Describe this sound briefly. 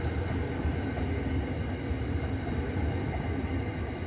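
SRT Red Line electric commuter train passing close by: a whine of several steady tones over a low rumble of wheels on rail.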